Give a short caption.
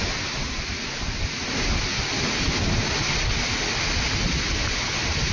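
Wind rushing over choppy reservoir water in flood and buffeting the microphone: a steady loud noise with gusty low rumbles.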